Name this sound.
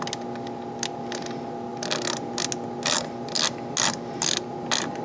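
clicking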